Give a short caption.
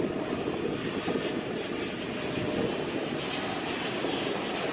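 Twin-engine jet airliners on landing approach passing low, their engines giving a steady roar with a faint whine.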